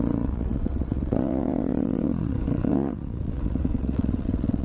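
Yamaha dirt bike engine running at low speed as it is ridden, the revs rising and falling between about one and two and a half seconds in, then holding steady.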